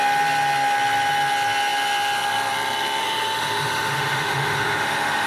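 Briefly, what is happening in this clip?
Small CNC milling machine's spindle running with a steady, high whine while a thread mill orbits inside a brass ring, cutting an internal thread.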